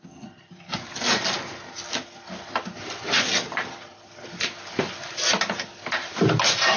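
Hands working a cable and its black corrugated plastic conduit loose from a wooden frame: irregular rustling, clicks and light knocks, starting about a second in.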